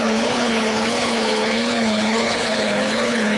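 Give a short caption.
Outboard motor of a 30 hp tunnel racing boat running at high revs, a steady note that wavers slightly in pitch.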